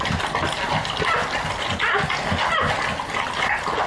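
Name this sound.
puppy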